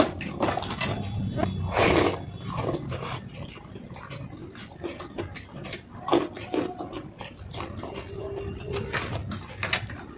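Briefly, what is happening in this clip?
A person eating with their hands close to the microphone: irregular wet chewing and lip-smacking, with the squelch of fingers mixing soaked rice (panta bhat) with dal.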